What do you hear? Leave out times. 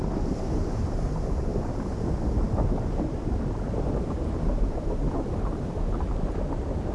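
Ocean surf meeting lava: a loud, steady deep rumble with a crackling texture.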